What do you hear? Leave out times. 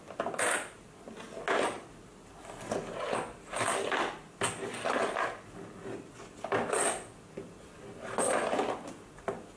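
A coin rolling and sliding along the channels of a cardboard maze box as it is tilted, knocking against the cardboard walls.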